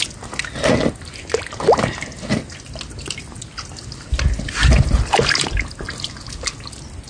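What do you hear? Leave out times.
Hands groping and scooping through shallow muddy water and soft mud: faint, irregular small splashes, squelches and drips.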